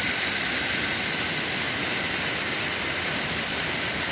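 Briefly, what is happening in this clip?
Steady rushing of a waterfall, water pouring and splashing down over large rocks close by.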